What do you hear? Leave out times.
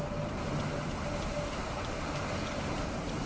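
Steady road and engine noise of a car being driven, heard from inside.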